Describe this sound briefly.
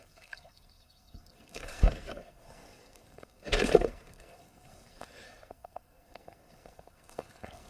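Water sloshing and splashing around a kayak with a few sudden knocks, as a hooked largemouth bass is fought and lifted aboard.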